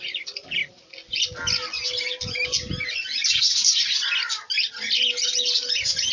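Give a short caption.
Many small birds chirping and twittering continuously, a dense chorus of short high calls with an occasional falling whistle-like note. Occasional soft low thumps sound beneath it.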